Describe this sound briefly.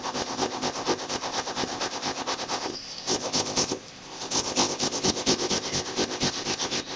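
Garlic cloves being grated on a metal box grater.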